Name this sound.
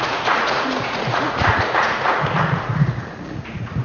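applause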